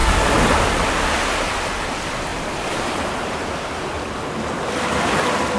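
Ocean surf: a steady wash of waves that eases off mid-way and swells again toward the end.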